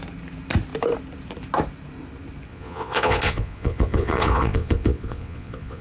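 A toy crayon container being opened and handled by hand: scattered sharp clicks and crinkling rustles, bunched about three seconds in and again just past four seconds.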